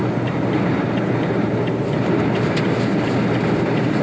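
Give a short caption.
Steady engine and road noise of a car being driven at speed, heard from inside the cabin.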